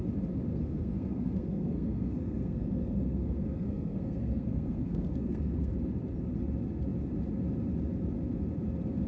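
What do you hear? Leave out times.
Jet airliner engines at takeoff thrust, heard from inside the cabin over the wing: a loud, steady low rumble through the takeoff roll and the lift-off into the climb.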